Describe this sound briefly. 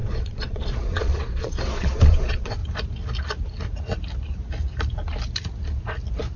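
A person chewing a mouthful of sauced fried honey chicken: faint, quick, irregular mouth clicks.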